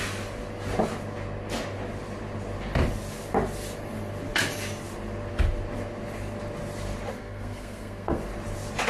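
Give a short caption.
Long wooden baklava rolling pin knocking against a stone counter as layered baklava dough is rolled around it and pressed out.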